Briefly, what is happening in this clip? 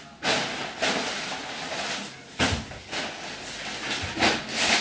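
Kitchen clatter from cooking at a gas cooker: a pan and utensils handled, with irregular knocks, clinks and scrapes.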